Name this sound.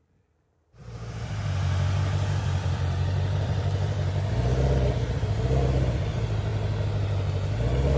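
car exhaust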